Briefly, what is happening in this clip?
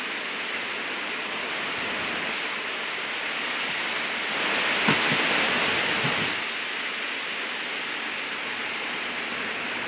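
Hurricane wind and driving rain rushing through trees as a steady loud hiss.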